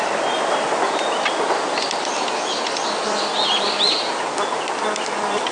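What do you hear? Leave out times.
Outdoor ambience: small birds chirping several times over a steady background hiss, with a few sharp clicks.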